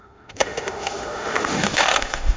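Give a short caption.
Skateboard riding recorded close up with a field recorder: wheels rolling over the park surface, broken by sharp clacks of tail pops, board slaps and landings. The sounds come in a string of short clips with brief pauses between them.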